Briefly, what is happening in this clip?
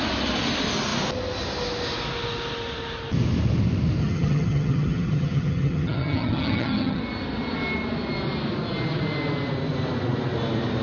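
Twin-engine jet airliner's engines on landing approach: a loud continuous jet roar with whining tones that fall in pitch as the aircraft passes. It changes abruptly a few times where separate clips are cut together.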